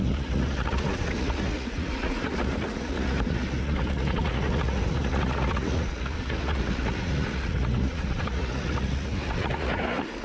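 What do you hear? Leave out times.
Wind rushing over the microphone and knobby tyres rolling over a dirt trail as a mountain bike descends.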